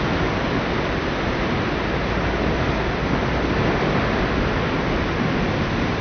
Shihlang Diving Area, Lüdao Township - Diving Area
On the coast, Sound of the waves
Zoom H2n MS +XY
Lüdao Township, Taitung County, Taiwan